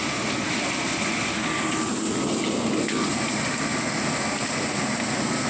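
Steady rushing noise at a burning garage fire being fought, with a few sharp cracks and pops about halfway through and near the end.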